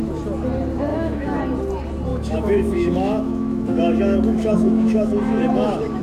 Girl Singer, HIgh Street, Worcester, UK
Street sounds then a girl singer on the other side of the road performs over conversations and other random noise. Another experiment with long recordings.
MixPre 6 II with 2 Sennheiser MKH 8020s.